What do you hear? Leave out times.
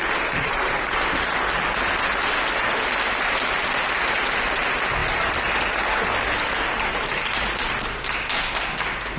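Audience applauding in a concert hall.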